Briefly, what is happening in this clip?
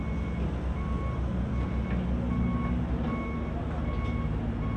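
Reversing alarm of a construction vehicle beeping over and over, with the steady low rumble of its diesel engine and general building-site noise underneath.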